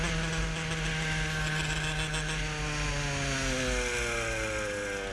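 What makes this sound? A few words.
kart engine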